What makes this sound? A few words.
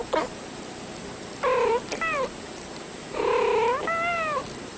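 cat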